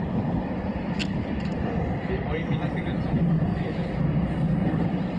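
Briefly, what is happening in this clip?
A SAT721 series electric train running steadily, heard from inside the front car: a continuous rumble of wheels on rail and running gear, with passengers' voices talking in the background.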